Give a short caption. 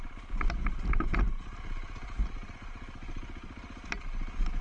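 Dirt bike engine running under a rider, its revs rising and falling as it climbs a rough trail.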